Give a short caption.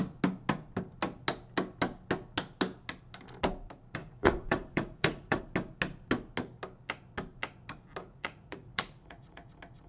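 LEGO bricks clicking and snapping together.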